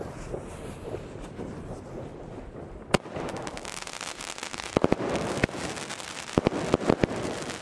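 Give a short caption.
Four Nico Time Rain firework cakes going off.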